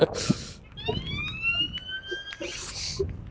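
Emergency-vehicle siren giving a single rising whoop: one upward glide that levels off and lasts about a second and a half. A short hiss follows it.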